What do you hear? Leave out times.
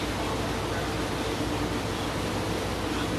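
Motorboat under way at steady speed: a constant engine drone under the rush of churning water from the wake.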